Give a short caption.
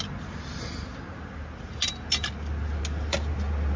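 Small metal scrap parts (brass connectors and aluminum pieces) clinking and knocking as they are handled, with sharp clicks scattered throughout.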